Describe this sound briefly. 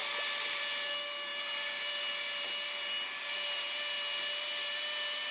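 Cordless Opolar handheld mini vacuum running, its small motor giving a loud, steady high-pitched whine.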